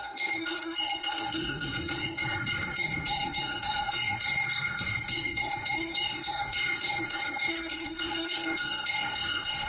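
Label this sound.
crossing bell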